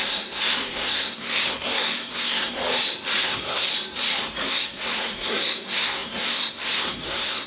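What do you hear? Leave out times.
One-man crosscut (single-buck) saw cutting through a large log.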